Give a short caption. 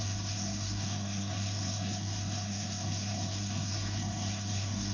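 Hot air rework gun blowing steadily onto a surface-mount chip to reflow its solder: an even hiss of air over a steady low hum.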